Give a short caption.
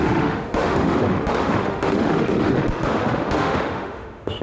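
Firecrackers and fireworks going off in a dense, rapid crackle of small bangs.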